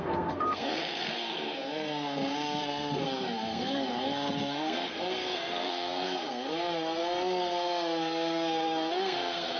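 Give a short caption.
Chainsaw running, its engine pitch wavering up and down as it works.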